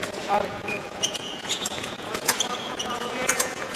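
Fencers' feet thudding on the piste during épée footwork, with a few short metallic clinks and rings of épée blades, over background voices in a large hall.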